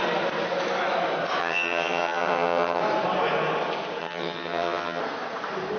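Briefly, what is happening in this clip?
Table tennis balls clicking off bats and tables in rallies at several tables, with people talking in the background.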